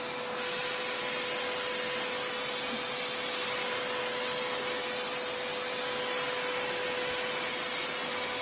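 Vacuum cleaner running steadily: an even rush of air with a steady whine over it.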